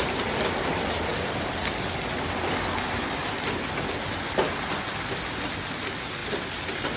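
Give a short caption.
A hailstorm with heavy rain: a steady hiss of rain on grass and concrete, broken by scattered sharp clicks of single hailstones striking.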